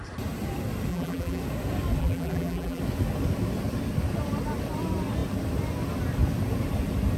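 Waterfall pouring over a rock ledge into a pool: a steady rushing of falling water that starts suddenly about half a second in.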